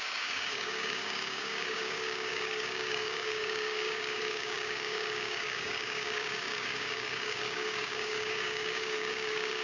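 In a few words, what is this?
rotary hammer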